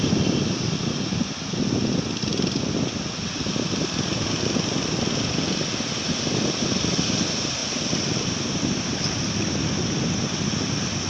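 Surf breaking and washing up the sand, a continuous low roar that swells irregularly, with wind buffeting the microphone.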